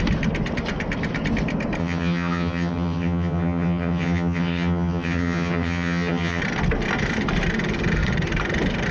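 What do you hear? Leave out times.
Bicycle rolling along a concrete bridge deck, with wind buffeting the microphone as a fluttering low rumble.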